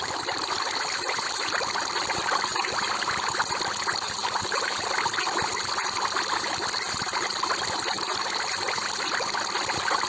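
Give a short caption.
Aquarium air bubbles rising from an air stone, a steady, even bubbling and trickling of water.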